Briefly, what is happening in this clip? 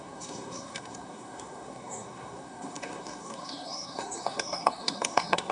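A blue tit tapping and pecking at its wooden nest box in quick runs of sharp taps, repeated several times, with high chirping bird calls alongside some of the runs.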